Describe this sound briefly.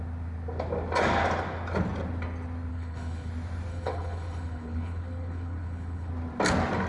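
Demolition excavator running with a steady low engine drone while its demolition attachment breaks up blockwork and corrugated-metal framing. There is a series of crashes.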